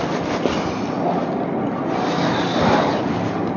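Chalk scratching on a blackboard as a circle is drawn, heard over a steady, fairly loud hiss.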